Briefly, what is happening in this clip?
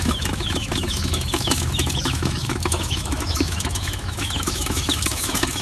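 A brood of ducklings peeping.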